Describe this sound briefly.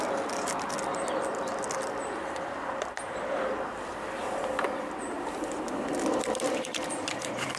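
Steady outdoor background noise with a faint hum, likely distant traffic, broken by a few light clicks.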